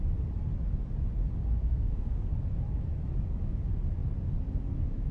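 Steady low rumbling noise, the background bed of a whale-sound white-noise track, with faint drawn-out whale calls in it; a low whale call begins near the end.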